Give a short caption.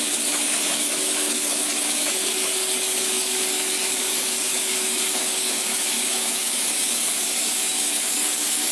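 Compression cap molding machine line running.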